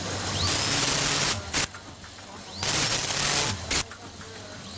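Vertical form-fill-seal packaging machine cycling. Each cycle is a loud hiss lasting just under a second, followed by a short sharp burst. It repeats roughly every two seconds over a steady low machine hum.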